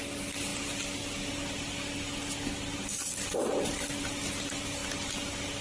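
Filled plastic sachets rustling and crinkling as a hand picks them up and squeezes them, with one louder crinkle about three and a half seconds in, over a steady machine hum.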